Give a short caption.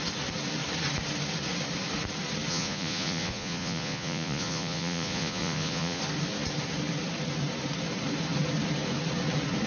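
Chicken, pork and okra sizzling as they stir-fry in a wok, with a metal spatula stirring and scraping, over a steady low hum.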